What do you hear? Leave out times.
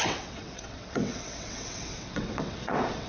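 Wooden trim pieces set and slid into place on a glued plywood door panel, with one-handed bar clamps slid on and ratcheted tight. A few sharp knocks come first.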